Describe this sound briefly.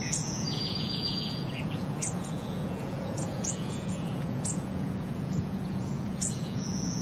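Birdsong ambience recording.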